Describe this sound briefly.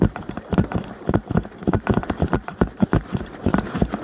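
Running footsteps mixed with airsoft guns firing covering fire.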